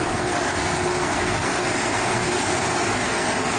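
Steady hum of the ventilation and onboard equipment of an Azur metro car standing at a station with its doors open.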